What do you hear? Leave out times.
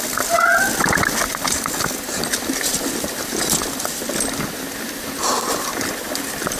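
Mountain bike riding fast down a dirt trail: tyres running over dirt and rocks with the frame and parts clattering over bumps.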